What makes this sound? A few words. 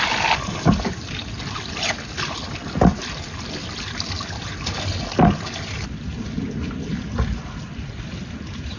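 running water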